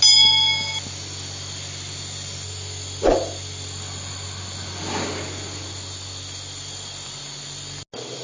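A light clink that rings on for under a second with a few clear tones, then a single dull knock about three seconds later, over a steady low hum.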